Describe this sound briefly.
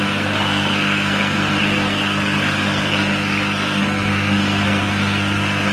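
Steady electrical hum under an even hiss from a powered-up home-built FM transmitter and its power supply, unchanging throughout.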